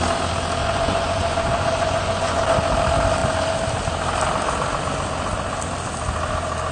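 John Deere tractor's diesel engine running steadily as the tractor drives with a large square hay bale on its front loader, a steady whine sounding over the engine.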